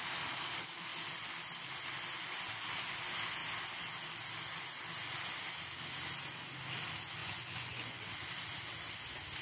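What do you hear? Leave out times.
Oxy-fuel cutting torch on a circle-cutting arm burning through thick steel plate: a steady hiss of gas and cutting oxygen.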